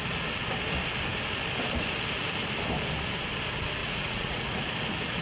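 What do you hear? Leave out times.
Lesli All Inclusive 120 firework fountain spraying sparks with a steady hiss.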